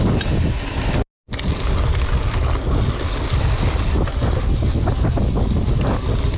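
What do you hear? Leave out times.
Wind buffeting the camera microphone and mountain-bike tyres rumbling over a rough dirt and gravel road, with frequent knocks and rattles from the bike on the bumps.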